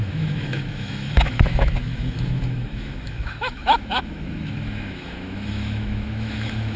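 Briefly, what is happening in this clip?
Sea-Doo GTI personal watercraft engine revving up and down as the throttle changes while riding over waves. Several sharp smacks are heard where the hull slams down onto the water.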